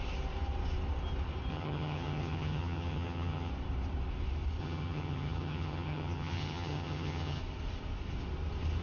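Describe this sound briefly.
Nova Bus running, heard from inside the cabin: a steady low rumble with faint tones that drift slightly in pitch.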